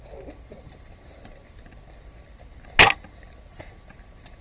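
A single shot from a VSR-10 bolt-action spring airsoft sniper rifle about three seconds in: one short, sharp report.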